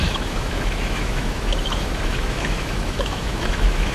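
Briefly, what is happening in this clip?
Canoe being paddled.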